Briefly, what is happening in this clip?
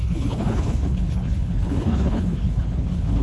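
Steady low road and engine rumble inside a moving car's cabin.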